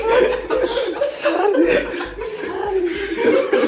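A man chuckling and laughing in short, broken bursts, mixed with bits of speech.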